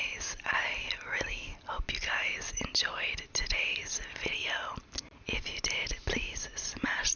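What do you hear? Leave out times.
Whispered speech close to a microphone, with small clicks between the words.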